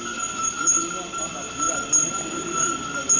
Unnamed Road, Kpando, Ghana - little bush near market with tree frogs
little bush near market with tree rogs
26 June 2004